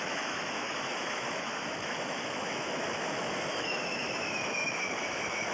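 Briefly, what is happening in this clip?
Street fireworks going off continuously as a dense hissing crackle, with several whistles that fall in pitch.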